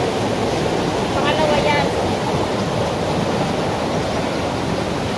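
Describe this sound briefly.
Steady outdoor rushing noise, like running creek water or wind, with no distinct events.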